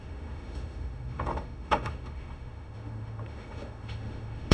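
Cables and connectors being handled inside a metal computer case: a few knocks and clicks about one and a half seconds in, and one sharp click near the end, over a low steady hum.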